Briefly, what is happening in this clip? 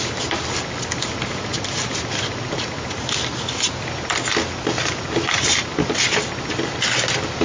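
Origami paper being folded and creased by hand: irregular crisp crackles and rustles.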